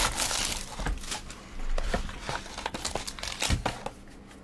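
Plastic shrink wrap crinkling and tearing as it is peeled off a cardboard trading-card box. A few sharp clicks and a louder crinkle come near the end as the box is opened and a foil pack is handled.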